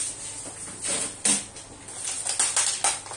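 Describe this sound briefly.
A sugar bag being handled.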